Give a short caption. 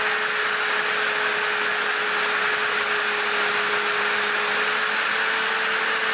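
Einhell RT-BS 75 electric belt sander running steadily at a constant speed, with an even motor hum under the belt noise.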